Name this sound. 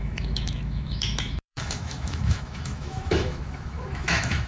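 kitten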